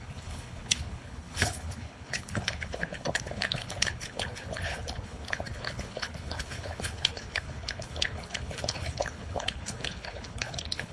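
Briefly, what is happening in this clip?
Boston Terrier puppy eating raw beef from a stainless steel bowl: steady wet chewing with a run of many small clicks.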